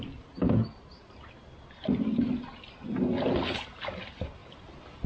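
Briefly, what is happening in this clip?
Water and a canoe paddle against a canoe hull: a few separate knocks.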